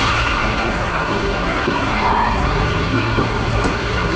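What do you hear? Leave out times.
A vehicle running, a steady low engine hum over a haze of street noise.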